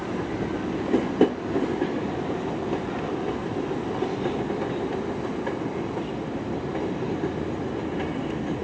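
New York City subway B train of R68-family cars approaching slowly, its wheels rumbling and clicking over rail joints and switches. Two sharp metallic clanks come about a second in.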